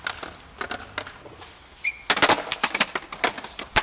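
Skateboard deck and wheels clacking and popping on stone steps and pavement: a run of sharp clacks, then a loud slap as the board lands about four seconds in.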